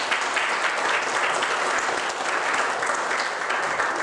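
Congregation applauding steadily, a dense patter of many hands clapping.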